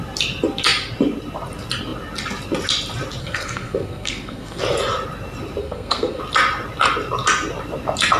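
Fingers mixing rice and chicken curry on a steel plate: faint, irregular wet squishes and small clicks.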